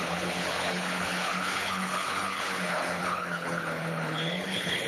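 Tofaş Kartal station wagon doing a donut: its engine is held at steady high revs while the rear tyres spin and skid on concrete, sending up smoke. A thin high tyre squeal joins near the end.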